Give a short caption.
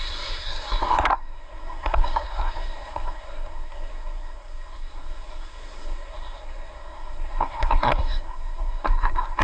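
Wind rushing over the camera microphone during a paraglider flight: a steady low rumble and hiss.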